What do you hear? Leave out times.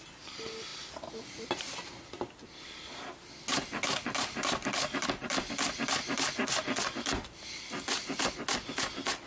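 Kitchen knife chopping scallions on a cutting board.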